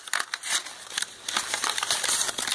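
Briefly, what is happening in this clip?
Small cardboard box being torn open by hand: a paper seal peeled off and thin card flaps ripped and folded back.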